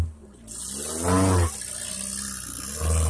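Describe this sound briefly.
Small off-road 4x4's engine revving hard in four short bursts, each rising and falling in pitch, under load as it crawls through a deep rut. Between the bursts it runs at a lower steady level.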